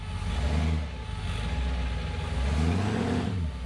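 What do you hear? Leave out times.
Supercharged engine in a Chevrolet truck revved in a series of quick blips, each rising and falling in pitch.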